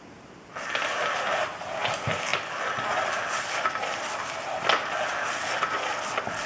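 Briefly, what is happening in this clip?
Undercover Mouse cat toy running: its motor sweeps the wand around under the fabric cover, a steady scratchy rustle with many small ticks.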